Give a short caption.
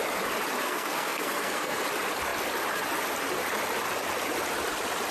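Shallow rocky stream rushing and splashing over stones, close by.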